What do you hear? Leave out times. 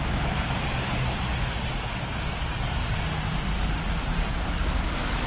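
Road traffic: cars passing on a street, a steady rush of tyre and engine noise that swells and fades.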